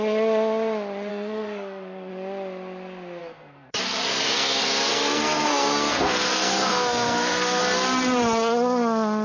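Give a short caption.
Honda Civic rally car's four-cylinder engine revving hard and changing gear as it passes on a gravel stage, fading as it goes away.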